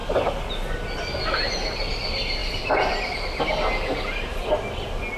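Birds calling and chirping in a rural outdoor setting, with one brief louder sound about three seconds in.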